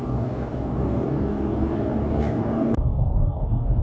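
Dashcam recording of a moving car's engine and road noise. About three seconds in it cuts abruptly to another recording that sounds duller and is mostly a steady low rumble.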